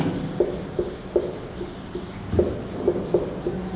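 Marker pen writing on a whiteboard: a series of short, separate strokes as the words are written out.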